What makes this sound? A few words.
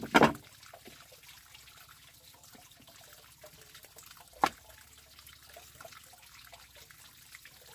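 water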